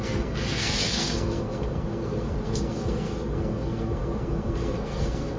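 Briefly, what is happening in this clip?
Steady low background hum throughout, with short rustles and swishes of paper and card as booklet pages are turned and record sleeves are handled.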